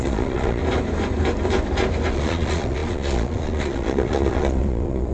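Badger-hair shaving brush scrubbing lather onto a bearded face: a soft, quick scratchy swishing that stops about four and a half seconds in.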